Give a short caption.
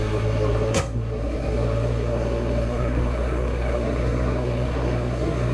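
Benelli TRK 502's parallel-twin engine running at steady low revs on a slow climb.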